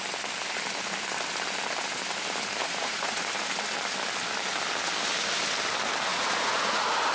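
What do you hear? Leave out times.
Flash-flood runoff water running and splashing over grass and concrete.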